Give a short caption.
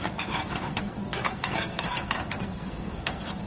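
Metal tongs clinking and scraping against an aluminium sauté pan as noodles are stirred and tossed over a gas burner, in scattered sharp clinks over a steady low hum.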